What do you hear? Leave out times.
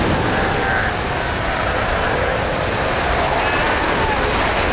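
Steady surf washing on the beach, with South American sea lions in the colony calling at intervals over it.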